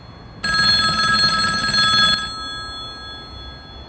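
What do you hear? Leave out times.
Telephone ringing.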